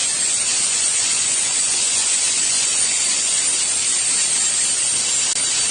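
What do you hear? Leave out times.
Angle grinder with an abrasive disc cleaning a steel hammer head: a steady hiss with a faint high whine whose pitch wavers and shifts a few times.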